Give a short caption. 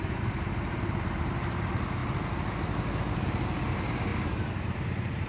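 Heavy truck's diesel engine running steadily as the rig passes slowly close by, a low, even engine noise mixed with motorcycles idling.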